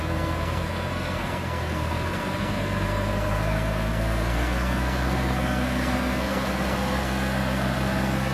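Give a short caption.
Hyundai dump truck's diesel engine running while it raises its tipper bed and dumps a load of soil.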